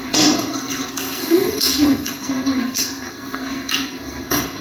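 Eating sounds from fufu and egusi soup eaten by hand: a handful of short, sharp wet clicks and lip smacks at irregular intervals, over a faint steady hum.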